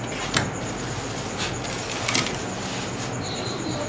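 Light kitchen handling sounds: a bowl set down on a tray and grated raw potato shreds tipped from a cloth into it, a few soft knocks and rustles over a steady background hiss with a faint high whine.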